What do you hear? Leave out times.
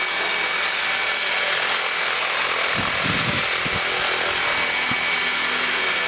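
Align 800-size RC helicopter in flight: a steady high whine from its motor and spinning rotors over a dense rush of blade noise, with a couple of brief low swells along the way.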